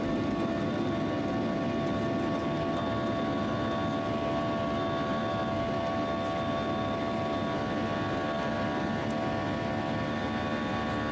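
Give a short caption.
Boeing 737-800's CFM56-7B turbofan engines at takeoff thrust, heard inside the cabin over the wing: a steady, loud roar with a whine of several steady tones, as the jet lifts off the runway and climbs.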